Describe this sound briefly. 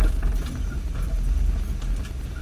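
A 4x4's engine rumbling as it crawls up a steep rocky trail, with frequent sharp clanks and rattles from the body and from rocks under the tyres.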